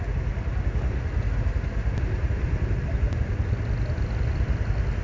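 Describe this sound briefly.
Honda Verza motorcycle's single-cylinder engine running steadily at idle or low speed, heard as an even low drone from the bike itself. The engine runs on thick Mesran B diesel oil, which the owner credits for its smooth sound.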